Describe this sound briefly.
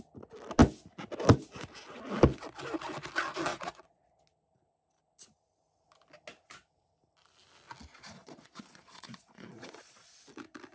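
Fingers squeezing and rubbing a filled latex balloon.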